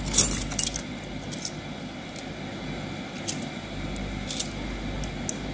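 A bunch of metal keys on a ring jangling and clinking as they are handled, in a series of short, separate clinks.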